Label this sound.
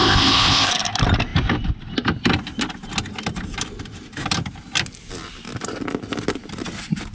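power tool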